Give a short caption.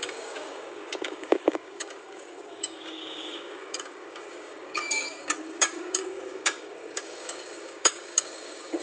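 Steel spanner working a nut on a vehicle's front suspension arm: irregular sharp metallic clinks and taps of tool on nut and bracket.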